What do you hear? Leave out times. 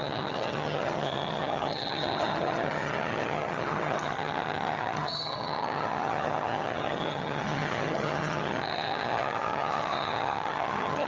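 Busy sports-hall din around volleyball games.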